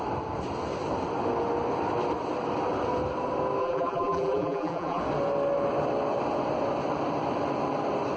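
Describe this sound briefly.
Whine of an AEG GT8N tram's original GTO traction inverter and its traction motors, heard from inside the car over the rolling noise on the rails. Several whining tones glide upward.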